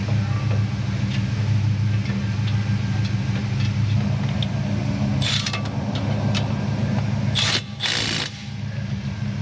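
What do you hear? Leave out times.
A steady low mechanical drone, as of an engine or motor running.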